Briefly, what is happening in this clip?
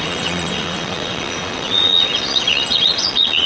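Small birds chirping and singing, many short rising and falling calls, over a steady outdoor hiss that slowly grows quieter.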